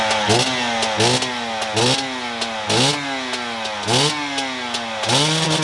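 Off-road motorcycle engine revved in repeated short blips, about one a second, each climbing sharply in pitch and sinking back, while the bike is stuck against a tree on a steep muddy climb.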